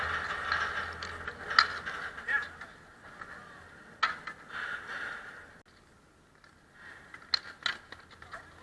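Ball hockey play: several sharp clacks of sticks and the ball striking, spread through the span and bunched near the end, over faint voices from the rink.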